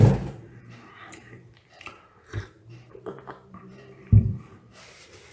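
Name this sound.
pouring liquid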